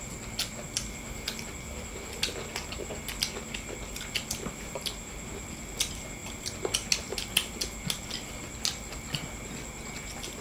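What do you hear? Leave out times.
Eating at a table: scattered soft clicks and clinks of plates and spoons.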